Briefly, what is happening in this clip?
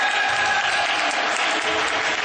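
Basketball bouncing on a hardwood court during play, with players' voices and calls ringing through the sports hall.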